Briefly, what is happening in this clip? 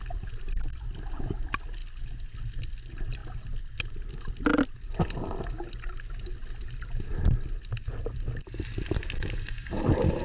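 Underwater sound recorded through a GoPro camera's waterproof housing: muffled rushing water with bubbling, gurgling and scattered sharp clicks and knocks.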